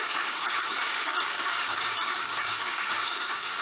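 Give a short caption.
Audience applauding.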